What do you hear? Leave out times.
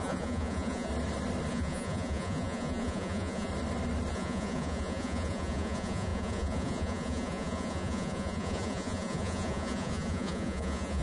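Steady hum of an appliance motor, with three brief clinks of dishes being washed at a kitchen sink.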